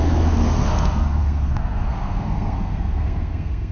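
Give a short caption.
Road traffic passing on the bridge overhead.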